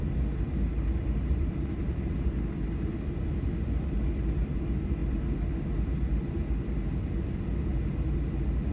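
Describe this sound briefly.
Boeing 737-800 cabin noise while taxiing, heard from inside the cabin beside the wing: the CFM56-7B turbofans running at low taxi thrust as a steady low drone, with a faint steady high whine.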